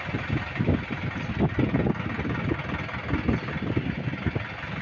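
Diesel engine of an Indo Power 14T hydra crane running, with an uneven low rumble.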